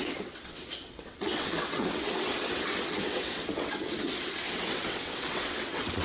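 Hands rummaging through packing material inside a cardboard shipping box: irregular soft rustling, scraping and light taps of cardboard. It starts after about a second of near quiet, with a soft low bump near the end.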